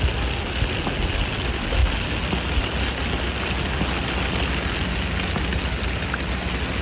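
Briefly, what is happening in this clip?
Heavy rain pouring steadily onto a flooded street, an even hiss of downpour.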